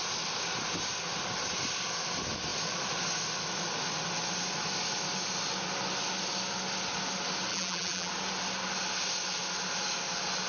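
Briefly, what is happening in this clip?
Bombardier Global Express business jet's two rear-mounted Rolls-Royce BR710 turbofans running at ground idle: a steady whine and hiss with several held tones.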